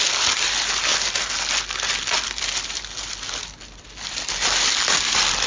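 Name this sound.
plastic bag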